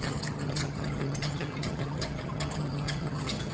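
Crispy battered fried chicken wing being bitten and chewed, its crust giving an irregular run of small sharp crackles.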